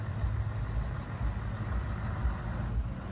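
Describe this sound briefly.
Diesel engine of a Scania tractor unit running with a steady low drone as the truck drives slowly past at close range.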